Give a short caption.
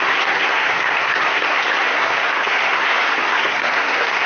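Applause from members of parliament.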